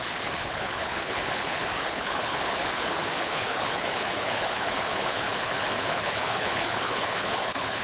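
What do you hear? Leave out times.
Heavy rain falling steadily, a dense even hiss of drops on leaves.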